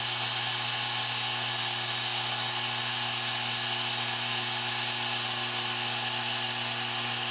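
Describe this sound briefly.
Mini mill spindle running under load as an end mill takes a conventional-milling side cut along a metal bar in a vise: a steady hiss of cutting over a constant motor hum.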